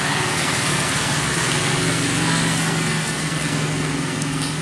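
Epson L120 inkjet printer mechanism running as it takes in a sheet of PET film and prints: a steady motor hum whose tones shift from stretch to stretch.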